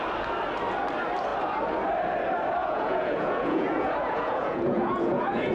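Steady crowd noise from a football stadium: many voices from the stands blending into an even murmur.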